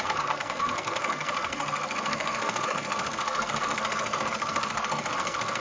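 Industrial straight-stitch sewing machine with a buttonhole attachment running steadily at speed, sewing a buttonhole in a rapid, even rhythm of needle strokes.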